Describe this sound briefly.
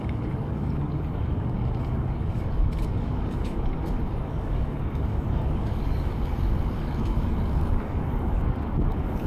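Riding a Redline BMX bike: wind rushing over the chest-mounted microphone and tyres rolling steadily.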